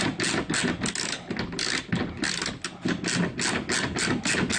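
Hand ratchet wrench clicking as a 10 mm bolt is backed out with short back-and-forth strokes, a steady run of about three or four sharp clicks a second.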